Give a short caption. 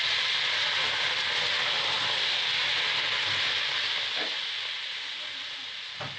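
Batter sizzling on a hot oiled iron griddle.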